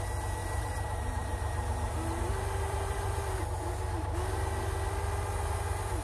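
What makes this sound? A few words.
RC excavator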